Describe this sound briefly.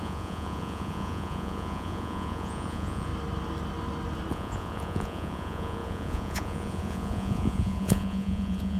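A steady machine hum with a low rumble, broken by scattered clicks and knocks.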